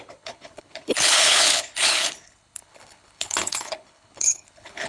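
Milwaukee Fuel cordless ratchet running for just under a second, then briefly again, as it spins off a sway bar link nut. A few sharp metal clicks and clinks of tools and parts follow.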